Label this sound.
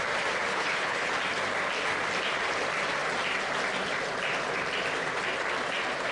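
applause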